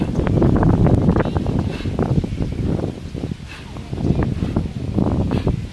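Wind buffeting the camera microphone: a loud, irregular low rumble that rises and falls in gusts.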